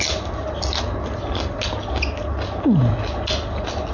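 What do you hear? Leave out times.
Close-up crunchy chewing of raw green vegetable stalks, a run of short sharp crisp crunches.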